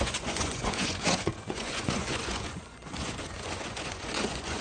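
Latex modelling balloons rubbing against each other in short irregular scrapes as a red modelling balloon is wrapped around balloon-flower stems to tie on a bow, with a brief lull about three seconds in.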